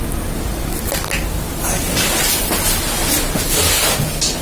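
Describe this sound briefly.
A few light, sharp clicks and taps as a paintbrush and a small cup of primer are handled.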